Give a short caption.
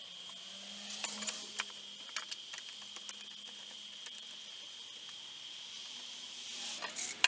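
Handling noises of workshop parts: scattered clicks and knocks of metal and wood.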